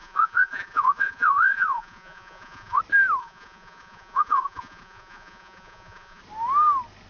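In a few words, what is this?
whistling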